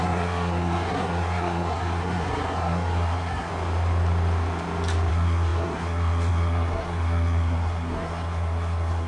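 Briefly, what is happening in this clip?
Class 142 Pacer diesel railbus pulling away.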